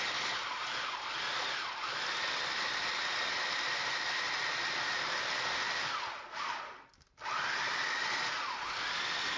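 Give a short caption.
Food processor motor running as it chops chunks of raw meat, with a steady high whine.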